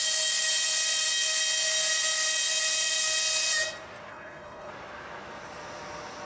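One long blast of an EP1M electric locomotive's air whistle: a loud, high-pitched tone with a strong hiss, cutting off suddenly about three and a half seconds in and leaving a quieter steady noise.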